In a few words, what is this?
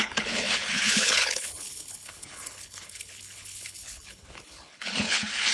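corn kernels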